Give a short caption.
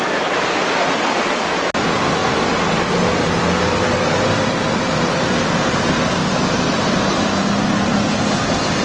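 Fast-flowing floodwater rushing steadily across a road.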